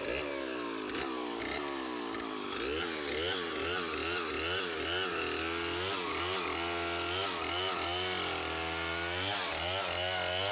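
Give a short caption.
Stihl MS070 two-stroke chainsaw running hard as it rips lengthwise along a coconut log to cut lumber, the engine pitch dipping under load and climbing back again and again.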